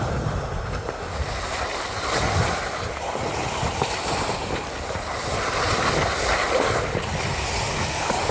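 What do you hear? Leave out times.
Skis sliding and scraping over rough, sun-cupped summer snow, a continuous coarse hiss that swells and eases with the turns, over wind buffeting the microphone.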